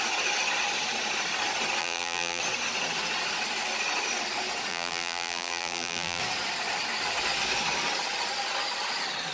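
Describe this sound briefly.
Small electric motor and gears of a WPL D12 RC kei truck whirring as it drives on a hardwood floor.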